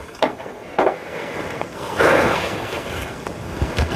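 A few light clicks and knocks of equipment being handled on a hive roof, with a short rustle a little over two seconds in.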